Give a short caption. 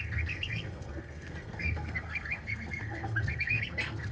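A flock of goslings peeping, many short high calls overlapping in a continuous chatter, with domestic geese among them.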